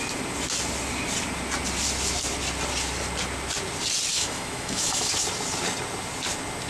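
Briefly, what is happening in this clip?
Paper and card being handled and pressed down by hand.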